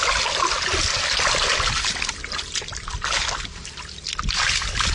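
Shallow muddy water sloshing and splashing in irregular bursts as hands grope through it for fish and feet wade through it.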